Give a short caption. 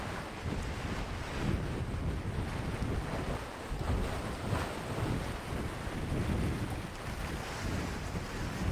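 Sea waves washing on the shore, with gusts of wind buffeting the microphone.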